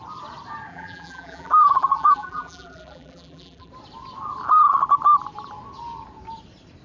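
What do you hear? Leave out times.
Local zebra dove (perkutut) cooing in full voice.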